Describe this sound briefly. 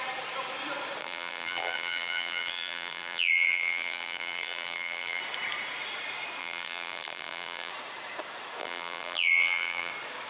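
A bird calling repeatedly.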